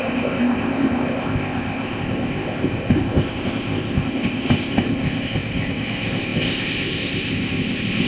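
Heritage passenger train running through a station: the old carriages' wheels clatter steadily over the rail joints. A droning tone fades away just after the start as the lead diesel locomotive moves off. The noise grows louder near the end as the rear steam locomotive comes by.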